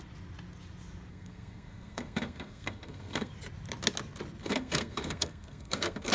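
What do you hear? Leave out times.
Plastic clicks, knocks and rattles from hands handling parts inside the open cartridge bay of an HP LaserJet Pro MFP M227fdw laser printer.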